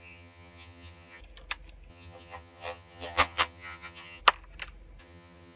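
Several sharp clicks and knocks of hard objects being handled, five or six spread over a few seconds with the loudest about four and a half seconds in, over a faint steady hum.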